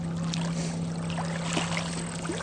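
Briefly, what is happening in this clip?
Small lake waves lapping and splashing at a rocky shoreline, a few light splashes scattered through, over a steady low hum.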